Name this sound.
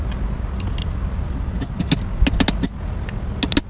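hand tools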